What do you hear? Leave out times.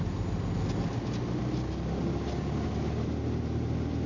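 A light aircraft's piston engine and propeller, heard from inside the cabin through the takeoff and climb, running steadily and growing louder.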